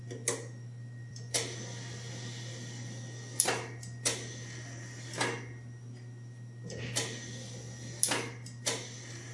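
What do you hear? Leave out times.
Dough sheeter running with a steady low motor hum while puff pastry is rolled through it. About a dozen sharp clicks and knocks are spread irregularly through it as the machine is worked.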